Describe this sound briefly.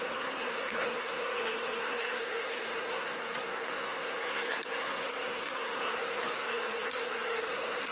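A steady mechanical hum with one constant tone runs throughout. Over it come scattered small clicks and taps as an adjustable wrench and fingers work the switch's mounting nut on the fan's plastic motor housing.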